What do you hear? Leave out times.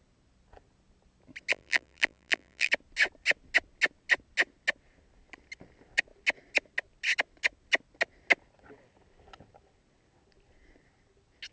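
Squeaking fox call, blown or squeezed to lure a fox.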